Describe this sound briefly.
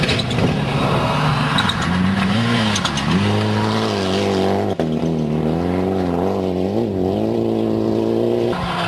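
Mitsubishi Lancer Evolution rally cars driven hard on loose gravel. Their engines rev up and drop back again and again through gear changes and lifts, over the rush of tyres on gravel. The sound breaks off abruptly a few times between passes.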